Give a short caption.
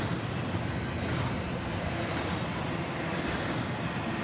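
Double-stack intermodal well cars of a freight train rolling past close by: steel wheels on the rails making a loud, steady rolling rumble.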